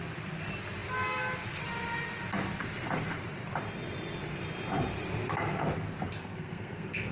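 A cooking utensil knocking and scraping in a karahi as sliced tomatoes are stirred into spiced frying chicken: scattered clinks and knocks over a steady low hum. The sound briefly cuts out near the end.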